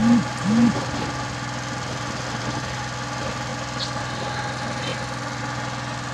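A small engine running steadily, a constant hum with an even, unchanging pitch. Two short shouted calls come about half a second and half a second in.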